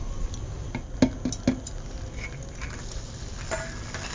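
A few light clicks and taps, a cluster about a second in and another near the end, as freshly fried jalebis are pushed down into hot sugar syrup in a steel bowl with a thin stick.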